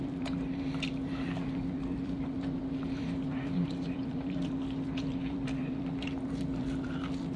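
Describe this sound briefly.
Close-up eating sounds: two people chewing and biting into sauced corn on the cob and seafood, with many small wet mouth clicks and smacks scattered through, over a steady low hum.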